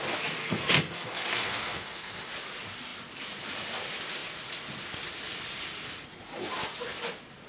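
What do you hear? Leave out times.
Plastic packaging bag and wrap rustling and crinkling as a heavy wrapped 3D printer is lifted out of its box and set down.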